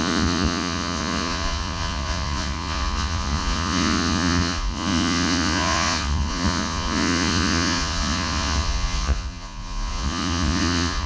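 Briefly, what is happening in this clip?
Dirt bike engine revving up and down over and over as it is ridden, with a steady rushing noise underneath.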